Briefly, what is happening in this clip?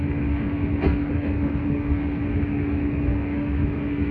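Inside an LVS-86 articulated tram in motion.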